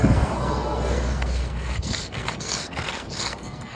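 Sidewalk chalk scraping on concrete pavement in repeated short strokes, with a low rumble on the microphone in the first two seconds.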